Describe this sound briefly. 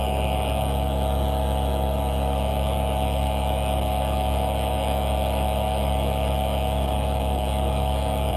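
Small aircraft engine running steadily in flight: a constant drone that holds one pitch throughout.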